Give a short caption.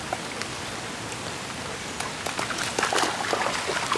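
Steady rain pattering on a flooded lawn.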